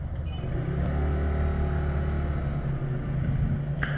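Low background rumble with a faint steady hum, growing a little louder for a couple of seconds from about a second in.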